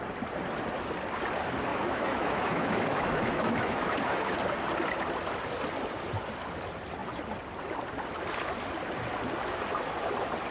Dover-Folkestone Heritage Coast, Capel le Ferne, Kent, UK - Sea swirling through rocks
This recording was taken from a rock wave-breaker which you can just about see under the surface of the water. The mics were level with the surface of the rocks, so the sounds of the sea are about as loud as the sounds from within the wave-breaker of the water splashing and bubbling.
Again, you can hear the fog horn somewhere at sea in roughly 1 minute intervals.
9 April 2015, 13:26